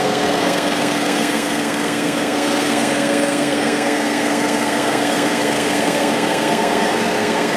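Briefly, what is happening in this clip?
iRobot Roomba Combo j5+ and Eureka E10s robot vacuums running as they vacuum carpet and tile floor: a steady whirring hum of fan and brush motors.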